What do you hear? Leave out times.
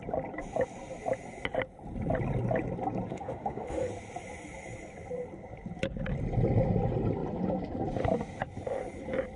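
Scuba diver breathing through a regulator underwater: bubbling gurgles from each exhale.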